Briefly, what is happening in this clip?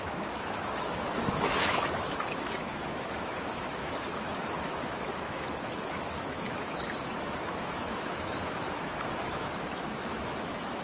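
Shallow river running over a stony, weedy bed, a steady rush of flowing water.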